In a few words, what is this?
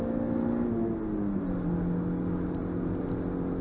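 car engine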